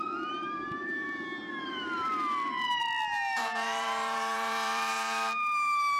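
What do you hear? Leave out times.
Fire engine on an emergency run.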